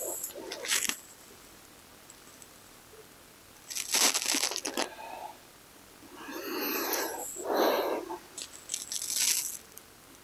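A person breathing audibly in and out through the mouth while moving quickly through a repeated yoga flow. A breath comes every second or two, some of them sighed out with a little voice.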